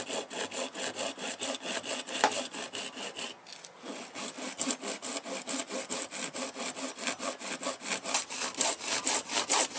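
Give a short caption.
Scattered sharp clicks as a small hand tool trims a plywood fitting.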